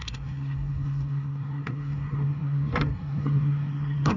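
Pliers clicking against the plastic housing of a liftgate glass release switch as they grip its tabs to pull it out, a few sharp clicks spaced about a second apart, over a steady low hum.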